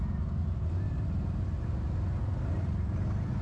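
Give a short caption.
Can-Am Outlander 1000 XMR ATV's V-twin engine running under a deep, steady rumble, its note rising and falling a little with the throttle.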